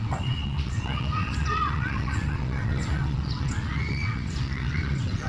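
Several small birds chirping and twittering in short rising and falling notes, over a steady low rumble.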